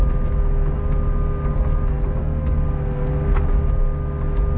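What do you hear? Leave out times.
Hitachi Zaxis 48U mini excavator's diesel engine running steadily as the boom and bucket work.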